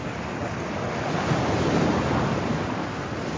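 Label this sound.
ocean waves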